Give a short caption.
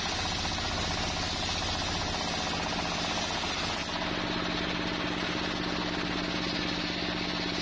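Homemade circular sawmill ripping jenitri wood: the blade cutting through the timber over the steady, fast-pulsing run of the engine that drives it under load.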